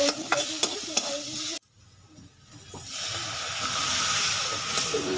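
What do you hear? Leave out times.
Food sizzling in oil in a steel kadai while a metal spatula scrapes and clinks against the pan.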